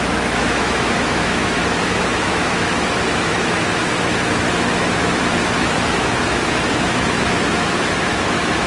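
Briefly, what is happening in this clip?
Tunnel car wash running: a steady rush of water spray with cloth brushes washing over a vehicle, and a faint steady machine hum underneath.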